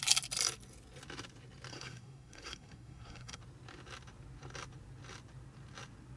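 A bite into a crispy fried cream cheese rangoon, a loud crunch at the start, then crunchy chewing in short crisp clicks. A low steady hum runs underneath.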